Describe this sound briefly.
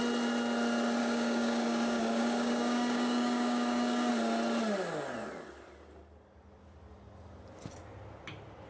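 Electric mixer grinder blending mango pulp with milk, sugar and cold water into a milkshake.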